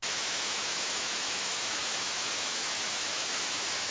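White noise from a transistor noise generator: a steady, even hiss, strongest in the treble, that switches on abruptly about a quarter second in.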